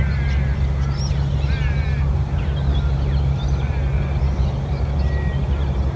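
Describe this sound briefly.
Many birds calling at once, a dense chorus of short chirps and chattering calls, over a steady low rumble.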